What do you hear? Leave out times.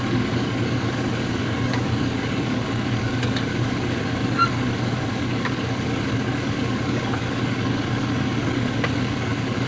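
A steady low hum throughout, with scattered light clicks and taps of a wooden spatula and a metal spoon against a stainless steel pot as chicken adobo is stirred.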